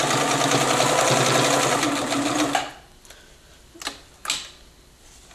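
Freshly overhauled West German Pfaff 1196 sewing machine running steadily as it stitches a wide zigzag, stopping abruptly about two and a half seconds in. Two soft clicks follow.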